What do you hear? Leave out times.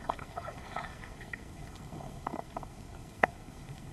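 Muffled underwater sound of water moving and bubbling around a camera held just below the surface while snorkeling. Faint.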